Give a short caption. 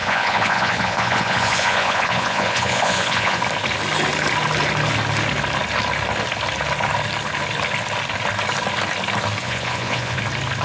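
Whole giant gourami frying in hot oil in a pot: a steady crackling sizzle that slowly grows quieter, with a low hum underneath.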